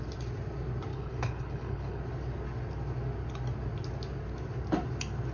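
Scattered light cracks and clicks of crisp gol gappa (pani puri) shells being broken open and bitten, over a steady low hum. The sharpest cracks come a little past four and a half seconds in.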